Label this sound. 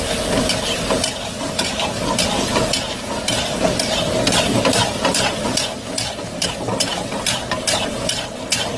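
spatula stirring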